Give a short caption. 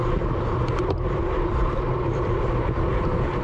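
Wind rushing over an onboard GoPro on a road bike at race speed: a loud, steady rumble with a few constant hum tones running through it.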